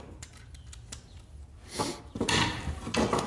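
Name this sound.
cordless drill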